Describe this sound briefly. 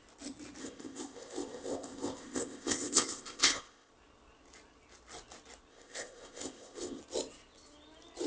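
Knife sawing down through the rough rind of a whole pineapple, a rasping run of quick strokes. It comes in three runs with short pauses between.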